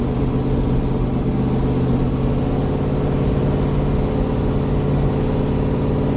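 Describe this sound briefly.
A turbocharged LM7 5.3 L V8 in a Chevy S-10 pickup, heard from inside the cab while driving, running with a steady drone.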